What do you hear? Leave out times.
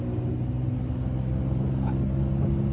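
A vehicle engine running steadily.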